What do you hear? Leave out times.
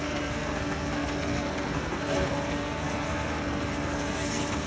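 Concrete pump truck running steadily while pumping concrete through its boom hose.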